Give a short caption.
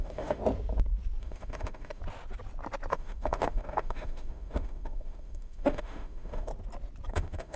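Handling noise as a welding-machine circuit board is fitted into a plastic toolbox: irregular clicks, taps and knocks of the board and its parts against the plastic case.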